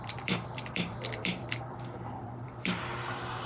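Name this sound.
lighter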